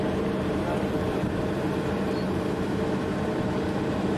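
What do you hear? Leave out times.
A passenger ferry's diesel engines running with a steady drone of several even tones over a constant rushing noise, heard on the ship's open deck.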